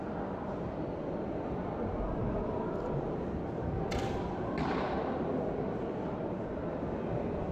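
A Japanese longbow (yumi) shot: a short high swish as the arrow is released at about four seconds in, then about half a second later a sharp crack as the arrow strikes at the target end, echoing in the big hall. A steady hall murmur runs beneath.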